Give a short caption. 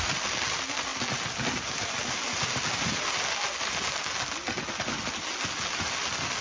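Ground-fired firework barrage shooting several sparkling comet trails at once: a dense, continuous crackling hiss, with occasional dull thumps underneath.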